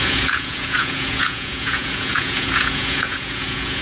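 Potatoes frying in melted butter in a skillet: a steady sizzle with scattered sharp crackling pops.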